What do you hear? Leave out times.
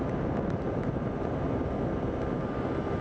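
Honda motorcycle's engine running steadily at highway cruising speed, about 110 km/h, under heavy wind rush on the microphone.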